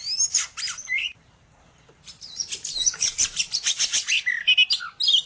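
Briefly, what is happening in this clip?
Caged oriental magpie-robin (kacer) singing very loudly: long runs of rapid, varied whistles and chattering notes.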